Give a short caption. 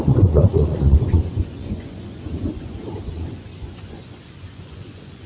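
Thunder.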